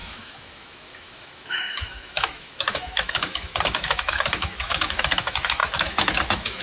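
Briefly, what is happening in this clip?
Computer keyboard typing: runs of quick key clicks in bursts.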